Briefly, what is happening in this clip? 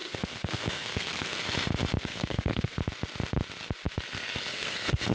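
Canned pineapple slices frying in a stainless steel frying pan: a steady, dense crackle and sizzle of small pops and spits.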